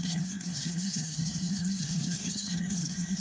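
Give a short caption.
Reef aquarium water circulating and trickling steadily, over a constant low pump hum.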